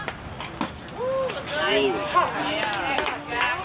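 A single sharp smack of a baseball impact about a second in, then several spectators shouting and cheering at once, with a couple more sharp knocks among the shouts.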